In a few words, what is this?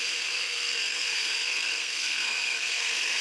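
angle grinder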